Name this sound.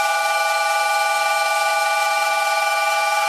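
lathe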